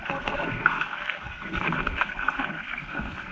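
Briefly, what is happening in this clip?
Water lapping and splashing against the hull and bamboo outrigger of a small outrigger canoe on open sea, with a steady wash of wind and water and a few light knocks.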